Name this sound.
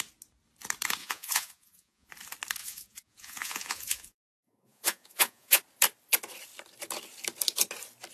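slime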